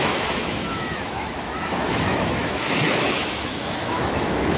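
Small waves breaking and washing up a sandy shore, the surf swelling and ebbing every couple of seconds, with some wind on the microphone.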